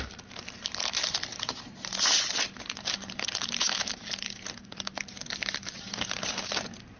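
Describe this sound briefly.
A trading-card pack's wrapper crinkling and tearing as it is ripped open and handled by hand.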